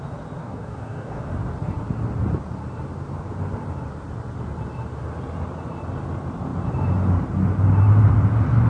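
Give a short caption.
A car driving slowly along a street.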